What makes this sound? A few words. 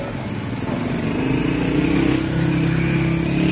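vehicle engine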